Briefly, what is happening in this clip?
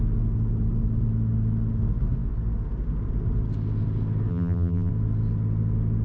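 Steady in-cabin drone of a Vauxhall Corsa's engine and tyres on the road while driving.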